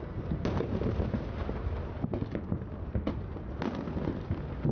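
Aerial fireworks bursting: a string of sharp bangs and cracks at irregular intervals over a continuous low rumble of booms.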